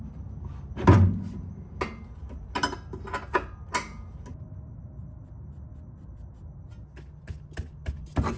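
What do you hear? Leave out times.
Metal clinks and knocks of steel bolts, nuts and a wrench against the front suspension as a new ball joint is bolted in. About a dozen separate knocks.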